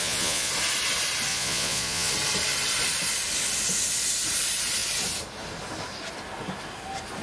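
Steam locomotive letting off steam in a loud, steady hiss that cuts off suddenly about five and a half seconds in, leaving a quieter background with light clicks.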